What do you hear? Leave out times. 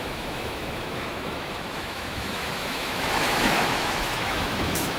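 Sea waves washing onto a shingle beach in a steady rush of surf and wind.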